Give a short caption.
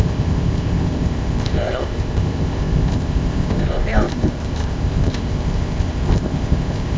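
A car driving slowly on a gravel road, heard from inside the cabin: a steady low rumble of engine and tyres.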